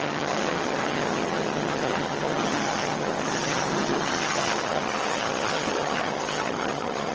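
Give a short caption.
Steady noise of wind buffeting the microphone and open sea water around a small boat.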